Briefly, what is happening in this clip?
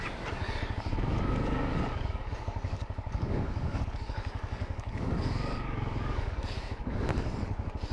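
Single-cylinder four-stroke engine of a Honda CRF250L dual-sport motorcycle running at low speed, with steady firing pulses and no sharp revving.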